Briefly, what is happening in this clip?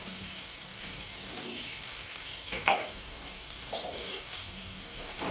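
Batter-coated cauliflower florets frying in hot oil in a nonstick wok, a steady sizzle. Scattered light clicks and taps come from the spoon against the pan as more florets are dropped in.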